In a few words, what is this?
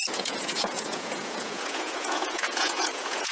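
angle grinder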